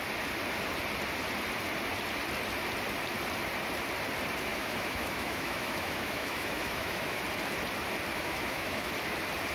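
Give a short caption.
Heavy rain pouring steadily onto wet ground and foliage, a dense continuous hiss.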